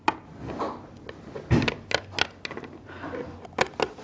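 Irregular clicks, taps and rustles of small plastic toy figurines being handled and moved about close to the microphone.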